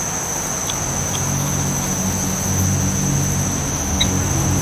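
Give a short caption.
Steady high-pitched insect chorus in summer trees, with a few light clicks of utensils on a plate and grill.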